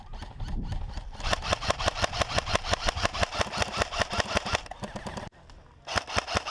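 Airsoft rifle firing rapid strings of shots, several a second: a long string starting about a second in, a short break, then a second string near the end.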